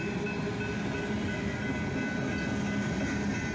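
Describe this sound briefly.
Freight train of tank cars rolling steadily past at a level crossing, with the continuous rumble and rattle of wheels on rails. Several steady high-pitched tones are held over it throughout.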